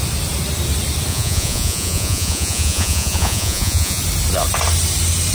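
Steady tire-shop background noise: a constant low hum under a broad hiss, with faint voices in the background.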